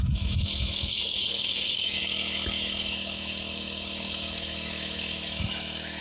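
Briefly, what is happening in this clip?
Steady hum of an engine-driven sprayer pump feeding a long hose to a spray lance.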